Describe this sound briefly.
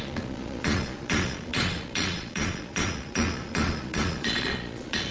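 Hand hammer forging a red-hot iron bar on an anvil.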